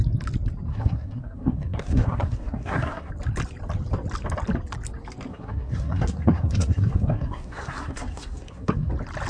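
Sea water lapping against the hull of a small outrigger boat, with wind rumbling on the microphone and scattered light clicks.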